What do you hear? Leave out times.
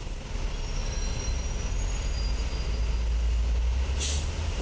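Volvo B10TL double-decker bus with its Volvo D10A285 diesel engine, a steady low rumble as the bus slows and halts at a stop.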